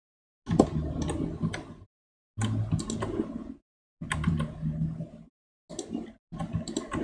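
Computer mouse and keyboard clicks over a low background hum, in bursts of about a second that cut off abruptly into dead silence between them, five times.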